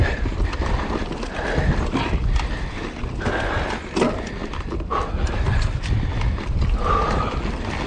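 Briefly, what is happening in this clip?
Mountain bike ridden fast over a dirt trail: wind buffets the camera microphone with a steady low rumble, and the bike rattles and knocks over the bumps.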